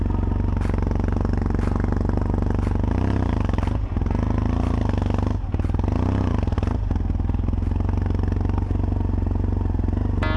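Yamaha XTZ750 Super Ténéré's parallel-twin engine running steadily under way off-road, with a faint knock about once a second.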